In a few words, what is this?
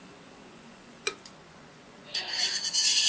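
spatula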